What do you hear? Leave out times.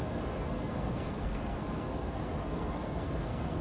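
Steady low rumble of the Jayakarta Premium passenger train running, heard from aboard.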